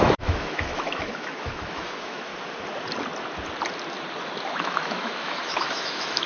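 Rushing river rapids washing against a kayak's bow, cut off abruptly under half a second in. What follows is the much quieter sound of a kayak on calm water, with faint light paddle splashes and drips.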